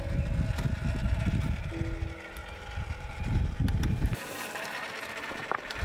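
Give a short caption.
Traxxas TRX-4 Bronco RC crawler working over rocks.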